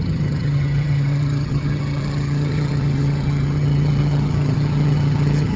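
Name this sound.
ATV engine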